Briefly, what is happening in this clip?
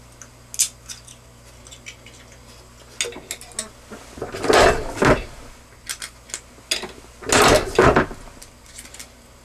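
A 1-ton Harbor Freight arbor press with a Freechex II die punching and forming gas checks from a strip of aluminum roof flashing.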